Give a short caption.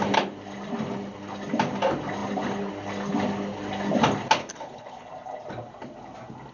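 Indesit IWC6165 washing machine washing: the motor hums as it turns the drum and the load knocks and sloshes.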